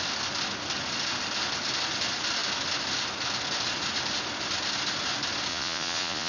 Grenzach-Wyhlen, Kraftwerk, north bank - window grating
window grating trembling as the huge turbines shake up the whole building of the hydro plant.